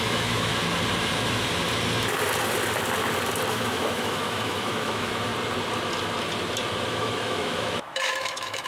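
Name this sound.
cookware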